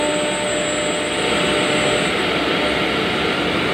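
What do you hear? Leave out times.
JIYU multi-spindle CNC nesting router running steadily: a spindle whine over the rush of its dust extraction.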